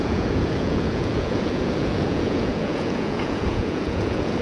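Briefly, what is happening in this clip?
Ocean surf washing against a rocky shoreline, a steady low rush, with wind buffeting the microphone.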